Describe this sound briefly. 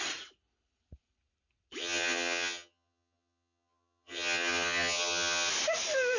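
Dyson hair dryer blowing in two short bursts.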